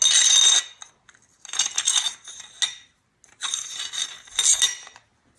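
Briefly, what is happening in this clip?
Metal outer tube of a solvent trap kit sliding over its stacked metal cups: three scraping runs of metal on metal with a ringing edge.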